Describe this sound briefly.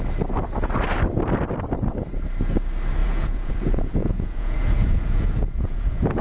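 2004 GMC C8C042 plow truck's diesel engine idling, a steady low hum, with irregular gusts of wind buffeting the microphone.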